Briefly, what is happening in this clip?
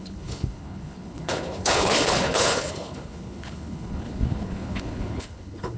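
Light clinks and rattles of metal refrigerator parts being handled during a teardown.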